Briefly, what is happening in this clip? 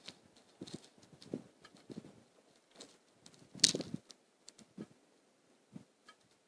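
Irregular clicks, knocks and rustling from hands working on a bore head's pipe fittings.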